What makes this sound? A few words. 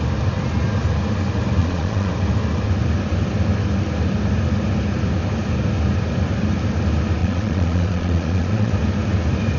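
hum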